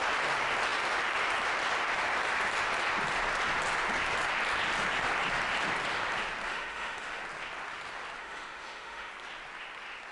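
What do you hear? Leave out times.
Audience applauding steadily.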